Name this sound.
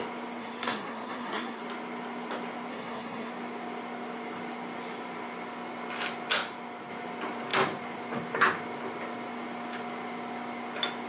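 file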